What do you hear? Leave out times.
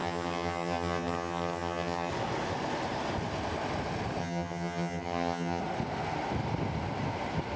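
Passenger coaches of a heritage excursion train rolling past at speed.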